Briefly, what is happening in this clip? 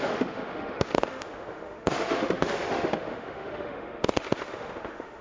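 Aldi Big Boombastic 25 mm fan-shaped firework battery firing.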